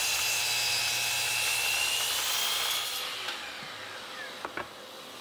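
Miter saw running with a high whine while cutting a 45-degree miter across the end of a 2x4, stopping about two and a half seconds in. A couple of light wooden knocks follow near the end.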